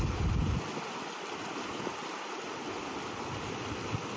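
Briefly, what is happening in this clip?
Water rushing steadily down the stepped stone channel of a herring run and past a water wheel.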